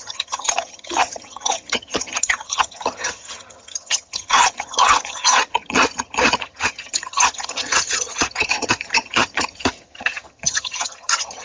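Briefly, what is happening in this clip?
Close-miked crunchy chewing of a bite of Bburinkle seasoned boneless fried chicken, a dense run of crisp crackles from the fried coating with a couple of short pauses.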